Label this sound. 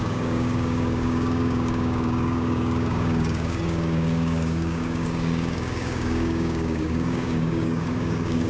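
lawn mower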